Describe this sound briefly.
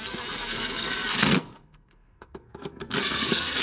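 Cordless impact driver with a socket extension hammering a bolt tight, in two runs.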